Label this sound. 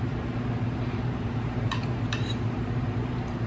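spoon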